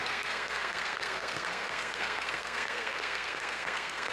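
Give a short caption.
Congregation applauding in welcome: many people clapping, starting all at once, holding steady.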